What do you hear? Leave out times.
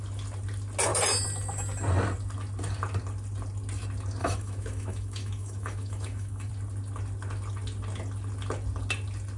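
A metal spoon scooping baked beans out of an opened tin can, with a few sharp clinks and scrapes against the tin.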